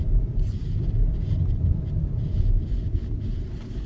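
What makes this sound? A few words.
car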